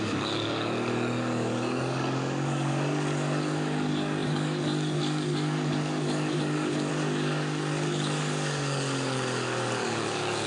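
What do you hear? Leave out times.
Case 1030 tractor's six-cylinder diesel engine running hard under load pulling a sled, holding a steady note.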